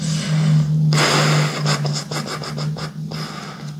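Soft scratching and rustling, loudest for under a second about a second in, followed by a few light clicks, as of hands handling game pieces and cards on a cloth-covered table. A steady low hum runs underneath.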